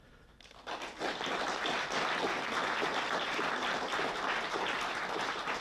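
Audience applauding, beginning about half a second in after a brief silence and easing off near the end.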